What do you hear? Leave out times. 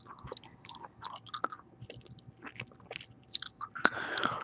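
Gum chewing right up against the microphone: irregular wet smacks and clicks of lips, tongue and gum.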